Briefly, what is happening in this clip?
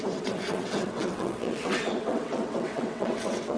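Footsteps and rubbing handling noise from a phone carried by someone walking, with scattered sharp clicks and knocks over a continuous rustle.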